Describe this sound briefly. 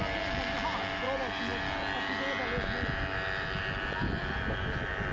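Classic racing motorcycles running on the circuit: a steady drone of engines heard from trackside, under a low rumble.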